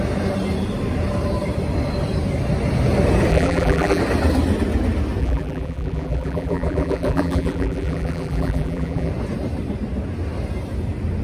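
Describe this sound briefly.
Norfolk Southern double-stack intermodal freight train rolling past.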